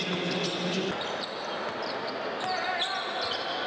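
A basketball bouncing on a hardwood court, with voices echoing in the arena.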